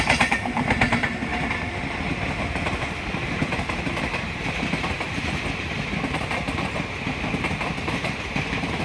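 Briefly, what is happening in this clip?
Passenger train passing at speed behind a WAP-7 electric locomotive, its coaches rolling by in a steady rumble with wheels clattering over the rails.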